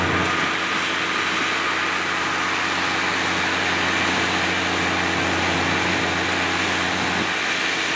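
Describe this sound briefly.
John Deere tractor's diesel engine running steadily, driving the HiSpec slurry tanker's pump while slurry is moved through a hose, with a constant rushing whir over the engine's hum.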